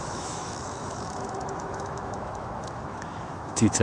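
Steady outdoor background noise with a run of faint, short, high ticks starting about one and a half seconds in.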